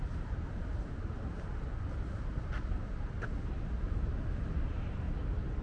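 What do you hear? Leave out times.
Steady city street ambience with a deep traffic rumble.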